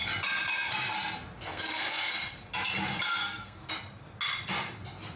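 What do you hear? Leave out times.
Plates, glasses and cutlery clattering and clinking irregularly as they are pushed and packed into a dishwasher rack, with many sharp knocks, some ringing briefly.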